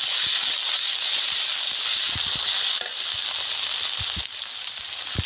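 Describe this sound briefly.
Chopped onions and ginger-garlic paste sizzling in hot oil in a kadai, stirred with a long-handled flat spatula that knocks and scrapes against the pan now and then.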